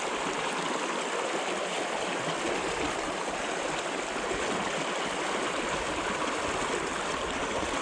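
Fast-flowing river current, a steady rushing wash of water.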